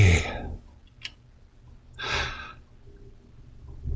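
A voice draws out a last word with a falling pitch that trails off within the first half second. A short breathy exhale comes about two and a half seconds in, and the rest is near silence.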